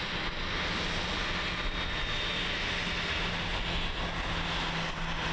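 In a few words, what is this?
jet airliner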